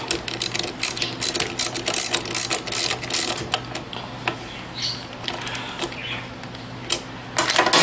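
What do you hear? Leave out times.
Ratchet wrench with a 10 mm socket clicking in rapid runs as a small bolt on an air suspension compressor is tightened.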